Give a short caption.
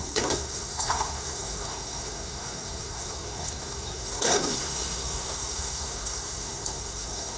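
Potato and eggplant pieces sizzling quietly in hot masala in an aluminium pot, with a few sharp clicks as the steel ladle and the wet pieces hit the pot.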